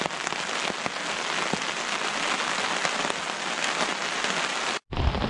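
Steady rain falling, a dense hiss with many small drop ticks. It cuts out for an instant about four and a half seconds in, then comes back fuller and deeper.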